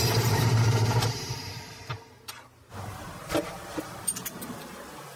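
Drill press running with its bit cutting through the clamped mild-steel karambit blank and handle-scale stock, a steady motor hum under the drilling noise. The sound fades out after about a second and a half, and a few faint clicks follow.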